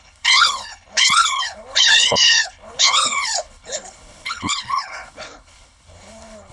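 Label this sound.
puppy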